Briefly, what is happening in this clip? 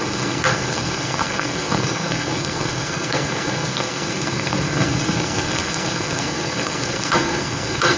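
Potato-slice pakoras deep-frying in oil in an iron kadai: a steady sizzle.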